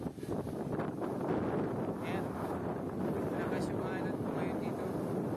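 Rough, choppy waves breaking and washing against a concrete seawall, with strong wind buffeting the microphone.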